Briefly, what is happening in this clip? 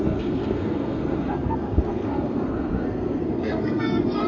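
Steady low drone of a guangan, the bow-shaped hummer on a large Balinese bebean kite, sounding in the wind as the kite flies, with wind buffeting the microphone.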